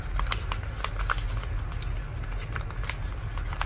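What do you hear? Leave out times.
Sheet of origami paper crinkling and crackling as hands pull open and press a folded paper boat into shape.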